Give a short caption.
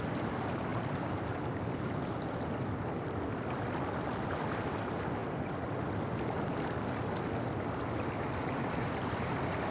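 Ocean surf breaking on a reef.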